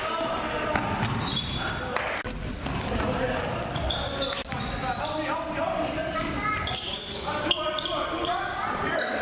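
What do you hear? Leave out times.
Basketball game sounds in a large gym: a ball bouncing on the hardwood floor as it is dribbled, under indistinct voices, all with the echo of a big hall.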